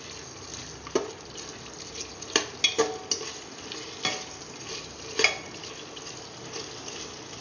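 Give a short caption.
Metal spatula scraping and clacking against the sides and base of an aluminium pressure cooker as meat is stirred, over a frying sizzle.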